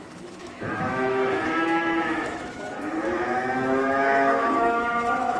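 Cattle mooing: two long bawls, the first starting about a second in and the second following almost at once.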